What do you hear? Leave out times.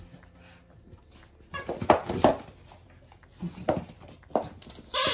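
A dog mouthing and chewing plush squeaky toys, the squeakers squeaking several times in short separate bursts.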